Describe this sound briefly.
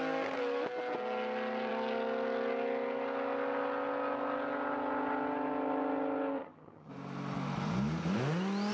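Turbocharged inline-five engine of an Audi UrS4 drag car at full throttle off the line, its pitch climbing through each gear and dropping at every upshift.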